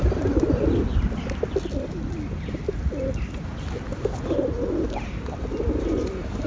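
Feral pigeons cooing: low coos that come and go in short spells, over a steady low rumble.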